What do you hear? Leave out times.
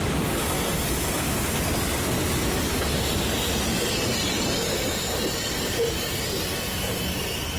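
Freight cars of a mixed freight train rolling past at close range, steel wheels running on the rails in a steady rumble.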